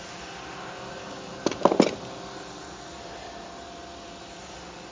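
Steady mechanical hum of an idle machine tool, with three quick metallic knocks close together about two seconds in as a heavy steel blank is handled in the lathe's four-jaw chuck.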